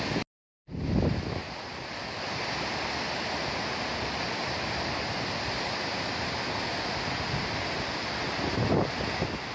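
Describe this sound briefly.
The River Ogmore in flood rushing and churning through the arch of an old stone bridge: a loud, steady noise of fast water.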